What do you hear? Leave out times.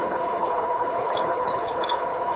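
2018 RadMini electric bike cruising at about 20 mph: its geared rear hub motor gives a steady whine over tyre and wind noise, with scattered faint ticks.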